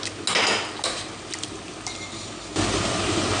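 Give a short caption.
Metal utensils and an enamel lid clinking against an enamelware stockpot as the lid is lifted and the contents are stirred and lifted out: a few sharp, separate clinks over a steady low hum.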